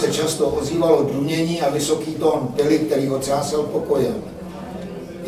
Ladislav Mrkvička čte ve Výčepu vína U Hrabala úryvek z knihy V rajské zahradě trpkých plodů o Hrabalovi a jeho životě v Libni od Moniky Zgustové . Noc literatury změnila na jeden večer pusté ulice kolem Palmovky v živou čvrť plnou lidí kvačících z jednoho místa čtení na druhé.